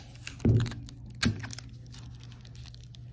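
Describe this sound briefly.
Wooden craft sticks wrapped in plastic being handled and flipped over on a tabletop: a few knocks and clicks.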